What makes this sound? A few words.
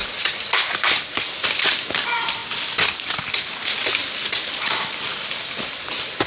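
cracks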